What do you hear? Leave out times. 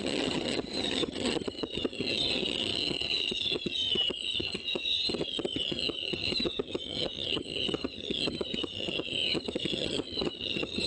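Fireworks display heard close up: rapid, continuous bangs and cracks from bursting shells.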